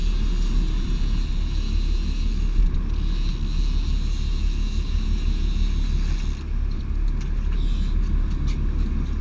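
Steady low rumble of a fishing boat under way, its engine running under wind and water noise, with a few light clicks in the last few seconds.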